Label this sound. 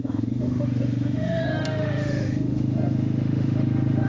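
ATV engine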